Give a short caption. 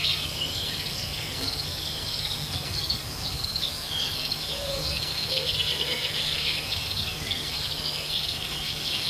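Outdoor evening ambience of many small birds chirping and insects trilling in a meadow, over a faint steady low hum.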